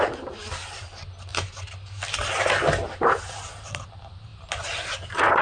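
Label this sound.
book pages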